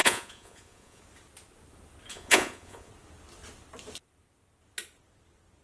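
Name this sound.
metal parts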